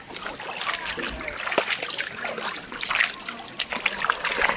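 Feet wading through a shallow, rocky stream, splashing irregularly over the trickle of running water.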